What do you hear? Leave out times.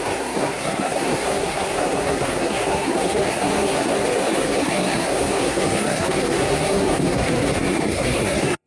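Strong sea wind buffeting the microphone, a gusty rumble over the wash of surf breaking on a sandy beach.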